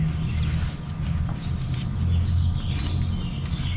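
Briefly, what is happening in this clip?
A semi-trailer wheel hub turned by hand on its spindle while the spindle nut is run up by hand, pushing the new REV HD wheel seal up onto the spindle shoulder. There are three sharp clicks spread through it, over a steady low hum.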